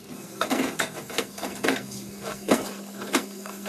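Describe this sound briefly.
Hard plastic toys (toy cars and building blocks) clattering and clicking as they are picked up, knocked together and dropped into a basket and a drawer, in quick irregular clatters, with a steady low hum underneath.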